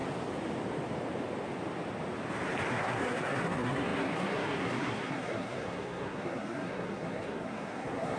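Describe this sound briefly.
Surf breaking on a sandy beach.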